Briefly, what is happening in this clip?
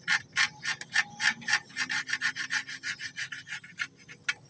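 2B pencil scratching back and forth over paper pressed on a car's stamped chassis number, taking a rubbing of it.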